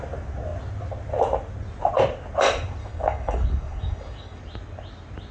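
A few sharp knocks and clatters in the first half, from a French Bulldog puppy pushing and biting a green plastic toy on a laminate floor. Then faint, short, high chirps from a small bird, about three a second.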